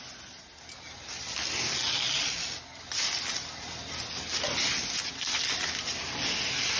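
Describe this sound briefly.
Masking tape being peeled off the edges of watercolor paper: quiet stretches of tearing, rising and falling as strips are pulled away, with scattered small sharp crackles as the tape is handled.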